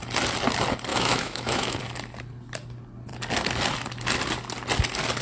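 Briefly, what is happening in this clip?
A clear plastic bag around a jersey crinkling as it is handled and turned over: irregular rustling.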